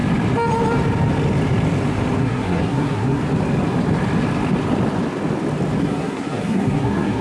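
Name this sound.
ferry engine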